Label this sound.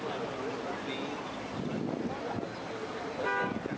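car horn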